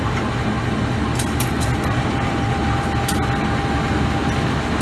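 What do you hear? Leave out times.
Diesel-electric locomotive engine running steadily at close range: a low rumble with a faint steady whine above it and a few sharp clicks.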